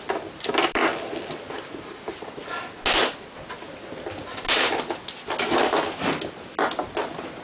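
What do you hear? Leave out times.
Kittens playing with a wand toy on a hardwood floor: irregular clatters and sharp knocks as the toy and their paws strike the floor.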